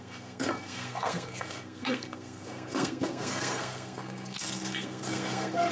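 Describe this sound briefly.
Metal objects clinking and clattering as they are handled and set down on a tabletop: about five separate sharp knocks.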